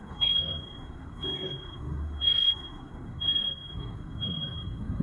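The aftermarket power tailgate on a 2017 Mazda CX-5 closing under power. Its warning buzzer gives a short, high beep about once a second while the tailgate is moving, over a faint low hum of the drive motor.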